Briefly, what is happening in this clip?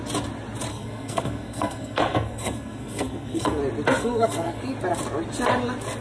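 Knife chopping iceberg lettuce on a plastic cutting board: irregular sharp knocks of the blade hitting the board, some much louder than others, with the soft crunch of the leaves.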